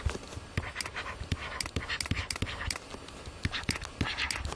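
Stylus tapping and scratching on a tablet screen while handwriting: irregular sharp clicks, several a second, with faint scratching between them.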